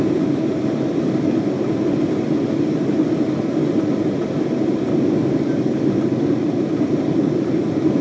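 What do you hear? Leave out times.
Cabin noise of a Boeing 777-200's Pratt & Whitney PW4000-series engines at takeoff thrust during liftoff and climb-out, heard from inside the cabin behind the wing: a steady, loud roar with faint high whining tones above it.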